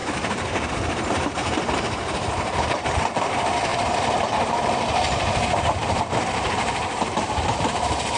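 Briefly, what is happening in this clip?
Narrow-gauge steam train running, heard from an open carriage window: the rumble and clatter of the carriage wheels on the rails with the locomotive working ahead.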